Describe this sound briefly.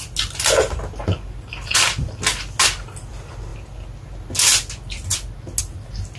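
Close-miked eating sounds: wet chewing and mouth smacks in short, irregular clicks, with fingers picking rice off aluminium foil.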